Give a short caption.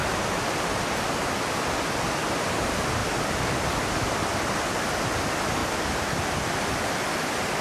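Waterfall's falling water rushing steadily, an even unbroken wash of noise.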